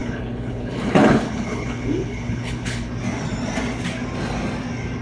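Arctic King chest freezer running with a steady low hum. A loud knock comes about a second in, followed by a few light clicks.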